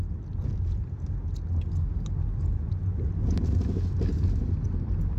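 Steady low rumble of road and engine noise inside a car's cabin, with a few faint ticks on top. It starts abruptly.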